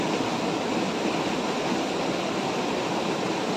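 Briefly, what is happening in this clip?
Shallow river water rushing steadily over rocks, with a few faint clicks of a knife against a plastic chopping board.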